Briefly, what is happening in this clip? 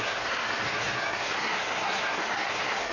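Audience applauding.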